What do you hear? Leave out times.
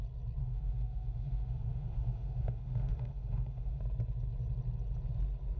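Wind buffeting the microphone of a camera mounted on a moving road bicycle: a steady deep rumble.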